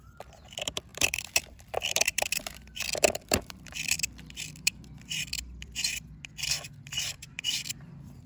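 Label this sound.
knife scraping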